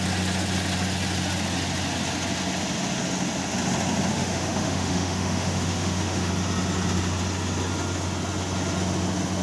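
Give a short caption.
Kubota DC68 rice combine harvester's 68 hp diesel engine running steadily under load while it cuts and threshes ripe rice.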